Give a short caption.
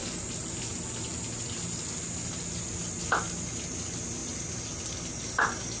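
Steady rain falling, an even hiss with no break.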